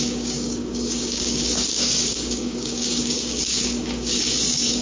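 Steady low electrical hum with an even hiss of room noise, and a faint click about three and a half seconds in.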